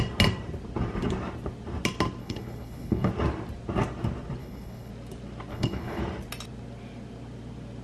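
Corkscrew's metal foil knife cutting around the capsule on a wine bottle's neck: a run of small clicks, scrapes and clinks against the glass that stops about six and a half seconds in.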